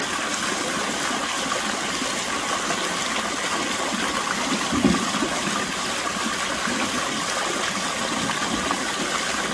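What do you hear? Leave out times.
Water from an artesian spring pouring down over rock, a steady rushing splash with no break.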